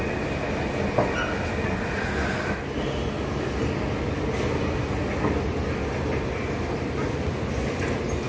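Escalator running, a steady low mechanical rumble heard while riding it.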